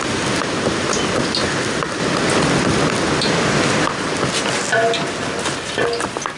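Kitchen knife chopping on a wooden cutting board: sharp, even knocks about three a second over a steady hiss. A few brief clinks and scrapes come about four and a half seconds in.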